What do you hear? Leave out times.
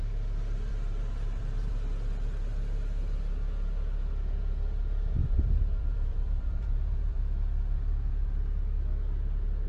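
Cadillac CT6 engine idling steadily, growing gradually louder as the microphone moves in through the open door into the cabin.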